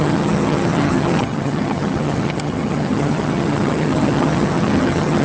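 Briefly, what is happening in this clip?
Steady rushing of river water, with a few faint clicks.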